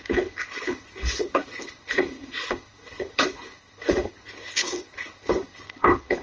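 A spoon stirring a thick onion-tomato masala in a coated cooking pot: irregular scrapes and knocks against the pot, several a second, the loudest about six seconds in.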